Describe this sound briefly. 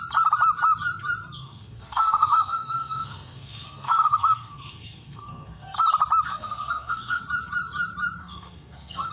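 Male zebra dove cooing, the call a male uses to challenge rivals. It gives repeated phrases of quick staccato notes.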